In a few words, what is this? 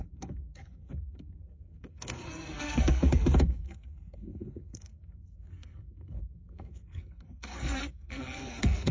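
cordless driver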